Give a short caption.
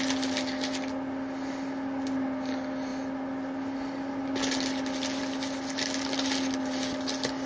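Paper wrapper of a Burger King Whopper crinkling and rustling as it is unwrapped by hand.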